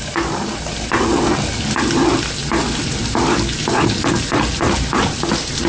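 Diced onion being scraped off a cutting board with a wooden spoon into a small pan of garlic frying in oil: a steady sizzle with a series of short knocks from the spoon on the board and pan, a few at first, then several a second from about halfway.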